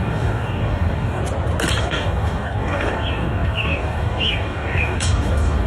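Backyard ambience with a steady low rumble, a sharp crackle about one and a half seconds in and another near the end, and a small bird giving about five short chirps in between.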